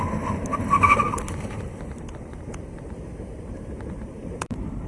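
Tesla Model S tyres squealing in short chirps under hard braking with its stock brakes, once at the start and again about a second in, over a steady low rumble. A single sharp click comes near the end.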